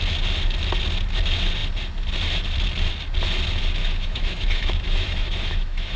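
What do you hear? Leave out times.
Wind rushing over a helmet-mounted microphone, over the low running of a Suzuki V-Strom 650XT's V-twin engine on the move.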